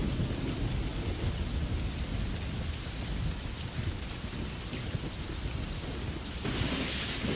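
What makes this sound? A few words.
thunderstorm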